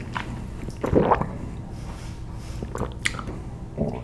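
A person sipping from a small glass and swallowing, with a few short, quiet wet mouth sounds.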